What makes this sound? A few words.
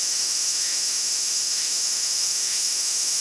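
cicadas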